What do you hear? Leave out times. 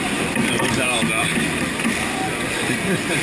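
Pool water lapping and sloshing right at the microphone against the pool wall.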